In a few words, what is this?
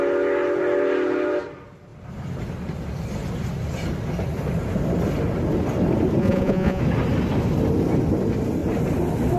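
steam train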